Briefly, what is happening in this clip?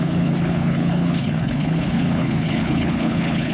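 Toro ProCore 648 walk-behind aerator running steadily while it punches needle tines into a golf green, with a fast low pulsing under the engine note.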